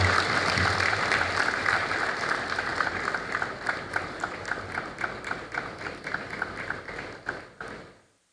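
Audience applauding a guest onto the stage, many individual claps that thin out and fade, then cut off abruptly about eight seconds in.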